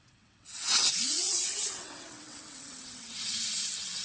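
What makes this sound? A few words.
ground spinner firework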